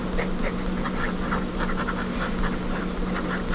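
Fountain pen nib scratching across paper in many quick short strokes as words are handwritten. The pen is a Sailor Pro Gear Slim with a 14-karat gold medium nib, which has the feedback typical of Sailor nibs. A faint steady hum runs underneath.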